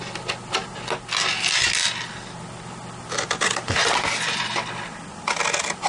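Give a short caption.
Scissors snipping through cardstock in short, sharp cuts, with the card being handled between cuts.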